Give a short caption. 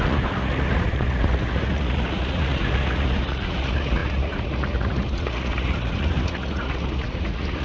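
Continuous low wind rumble on an action camera's microphone while riding a mountain bike on a trail, mixed with the bike's tyre noise and small rattles and clicks.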